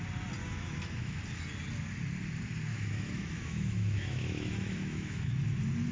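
Low, steady rumble of a motor vehicle engine running, swelling briefly about four seconds in.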